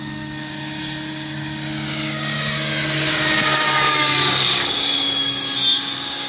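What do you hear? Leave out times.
Align T-Rex 700 electric RC helicopter flying overhead, its rotor and motor whine sweeping in pitch as it comes close and moves away.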